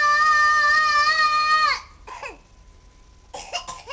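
A young child's high voice holding one long chanted note of a call to prayer, which drops off about two seconds in, followed near the end by a few short falling syllables.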